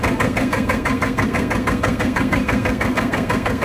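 Boat engine running with an even, rapid putter.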